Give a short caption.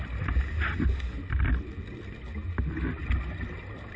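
Underwater sound picked up through a camera housing: a steady low rumble of water.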